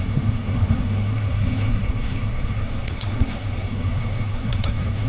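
Two pairs of sharp computer mouse clicks, about two and a half and about four and a half seconds in, over a steady low hum.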